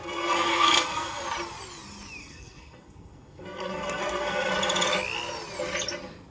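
Cordless drill boring into a clay basin with a large bit to enlarge drainage holes. It makes two runs, each spinning up and winding down: the first in the opening two seconds, the second from about three and a half seconds in.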